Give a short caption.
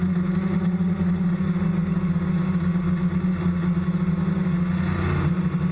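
Motors and propellers of a camera-carrying RC aircraft droning steadily, with several whining tones above the drone that waver up and down in pitch.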